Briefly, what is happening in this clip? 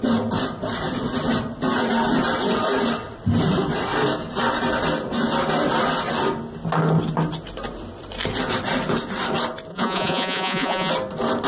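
A sponge and a toothbrush scrubbing rust spots off a painted metal bread box, in runs of quick back-and-forth strokes with short pauses between them.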